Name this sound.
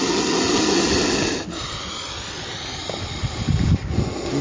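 cobra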